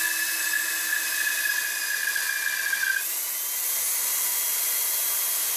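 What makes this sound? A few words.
electric drill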